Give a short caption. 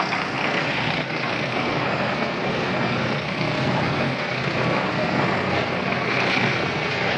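A 75 kW electric drum wood chipper and its chip conveyor running: a loud, continuous machinery noise that swells and dips as wood goes through.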